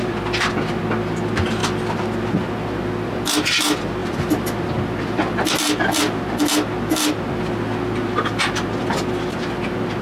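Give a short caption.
Wire-feed (MIG) welder tack-welding sheet-steel floor panels.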